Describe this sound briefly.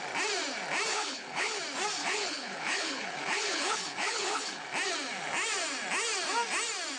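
Several small, high-revving nitro RC car engines, their overlapping pitches rising and falling again and again as the cars accelerate and brake around the track.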